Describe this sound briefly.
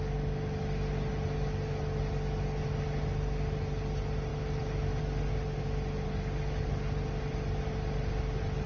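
A 7.3 IDI diesel V8 pulling steadily at highway cruising speed, heard inside the truck's cab as a constant engine hum with road noise and no change in pitch.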